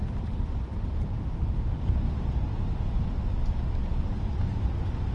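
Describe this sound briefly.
Steady rain falling, a continuous even hiss with a low rumble underneath and faint scattered drop ticks.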